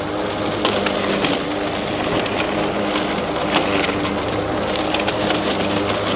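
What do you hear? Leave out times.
RYOBI 40V HP brushless cordless mower running under heavy load in thick weeds and brush: a steady motor and blade whine whose pitch dips slightly and recovers, over repeated sharp cracks and snaps as the 21-inch blade chops woody stems. The motor keeps cutting without bogging down.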